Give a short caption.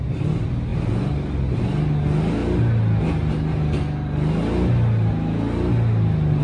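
Engine of a 1984 Cushman three-wheeler, running again after 36 years parked, revved up and down.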